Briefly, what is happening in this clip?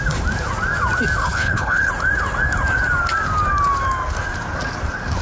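Emergency vehicle siren: a rapid yelp.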